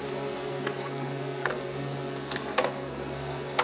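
A steady low hum, with a few sharp clicks and knocks scattered through it. The loudest knock comes a little before three seconds in, and another comes near the end.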